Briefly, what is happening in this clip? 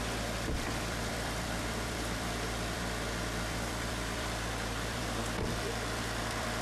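Steady low hum of a car engine idling.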